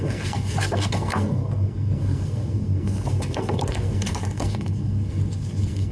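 Paper CD lyric booklet being handled: rustling and light taps in scattered clusters as it is folded shut and set down, the loudest tap about a second in. A steady low hum runs underneath.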